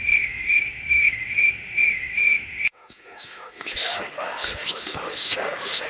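A cricket chirping at night: a steady high trill pulsing about twice a second, which cuts off suddenly about two and a half seconds in. Faint whispering follows near the end.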